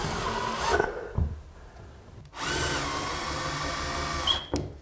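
Cordless drill-driver running in two bursts as it drives screws through a sliding-wardrobe top track into the ceiling: a short run at the start, then a longer run of about two seconds beginning about two and a half seconds in.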